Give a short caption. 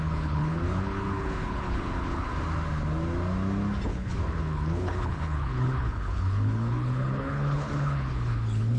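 BMW E36 drift car's engine revving hard.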